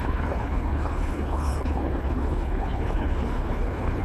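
City street traffic: cars passing on the road make a steady low rumble, with voices of passers-by mixed in.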